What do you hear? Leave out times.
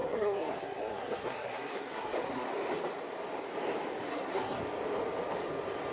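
Ichibata Electric Railway train running along the track, heard from inside the cab.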